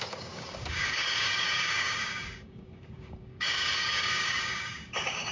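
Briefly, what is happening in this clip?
Small motorised toy train decoration running.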